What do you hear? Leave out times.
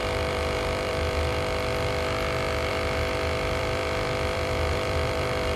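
Aquarium air pump humming steadily, an unchanging electrical drone made of several steady tones over a low rumble.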